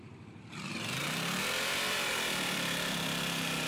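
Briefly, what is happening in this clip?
Off-road vehicle engines running as trucks drive through a flooded mud pit.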